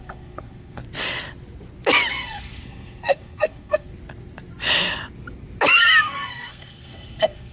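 A baby making small vocal sounds: two short high squeals that fall in pitch, the second and louder one about five and a half seconds in, with breathy huffs and a few small mouth clicks between them. A faint steady hum runs underneath.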